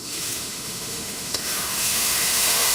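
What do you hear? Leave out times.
Food frying in oil in a black iron karahi over a wood fire.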